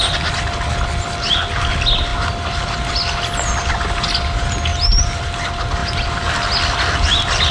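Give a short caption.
A large flock of small birds at backyard feeders giving many short chirps and calls, over a steady low rumble and a faint steady hum.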